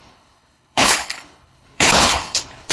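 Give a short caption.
Four gunshots at irregular intervals, each a sharp crack with a short echoing tail, from rifles firing on a shooting range.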